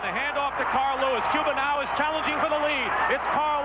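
A man's voice giving fast, running commentary on a sprint relay race as it is run.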